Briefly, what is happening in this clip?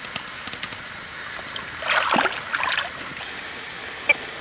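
Vegetables and chicken liver and heart sizzling steadily in a wok as they are stir-fried. A metal ladle knocks and scrapes against the wok at irregular moments.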